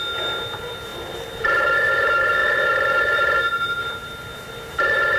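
Telephone bell ringing in repeated rings: one ring of about two seconds begins one and a half seconds in, and another starts near the end.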